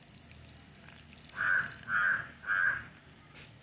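A crow cawing three times in quick succession, each call short and harsh, about half a second apart.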